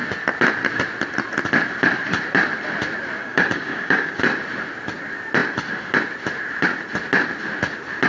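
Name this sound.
fireworks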